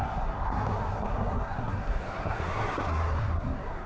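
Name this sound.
wind and traffic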